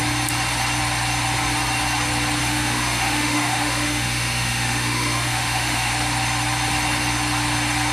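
Simulated sound of a CNC vertical machining centre's spindle running at 1800 rpm while its end mill cuts: a steady machine hum with a few held tones over a noisy whir, played by the CNC simulator app.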